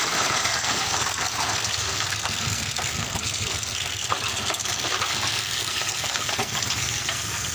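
A load of red stone sliding and clattering out of a dump truck's raised tipper bed, steady and dense, with the truck's engine running underneath.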